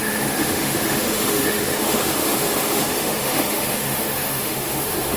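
Paddy-field irrigation pump motor running steadily: a constant low hum, with water pouring from the pump's outlet.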